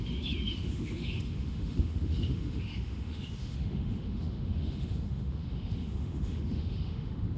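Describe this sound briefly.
Low rumble of distant thunder slowly fading away, leaving a steady low outdoor rumble.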